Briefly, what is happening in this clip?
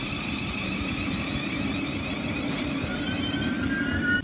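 Thameslink Class 700 electric multiple unit running into the station and slowing down.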